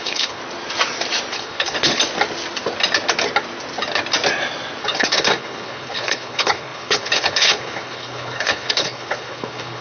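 A car jack being pumped to raise the vehicle: metallic clicks and clunks in uneven clusters about once a second.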